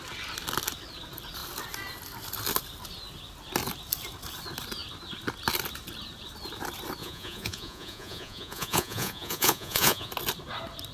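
A dog digging at a rat hole, its front paws scraping and scratching at loose soil and mulch in faint, irregular scrapes and rustles that come thicker near the end.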